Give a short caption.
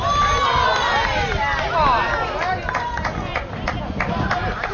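A bat striking the ball with one sharp crack.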